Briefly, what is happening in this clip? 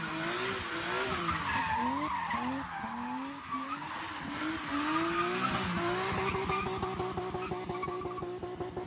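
BMW E36 M3 3.2's straight-six engine revving up and down while the car spins donuts, rear tyres screeching as they spin on the tarmac.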